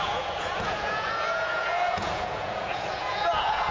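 Referee's hand slapping the wrestling ring canvas in a pin count: a few dull thuds, under overlapping shouts and chatter from the crowd.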